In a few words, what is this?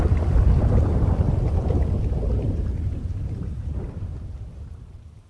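thunderstorm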